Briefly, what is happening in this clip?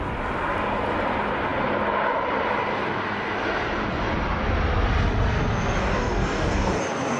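Twin-engine turboprop airliner flying low overhead.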